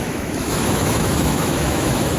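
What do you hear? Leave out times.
Small sea waves washing against shoreline rocks.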